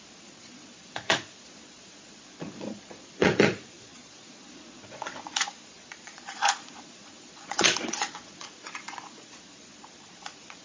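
Irregular clicks and knocks of small tools and parts being handled on a workbench, the loudest a double knock about three and a half seconds in and another about seven and a half seconds in.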